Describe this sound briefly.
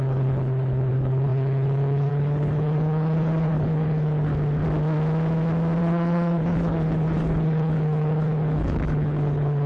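Motorcycle engine running loud and steady at road speed, its pitch rising and falling gently with the throttle.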